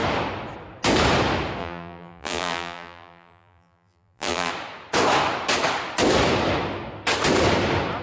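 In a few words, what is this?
rifle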